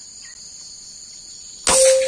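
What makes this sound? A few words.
air rifle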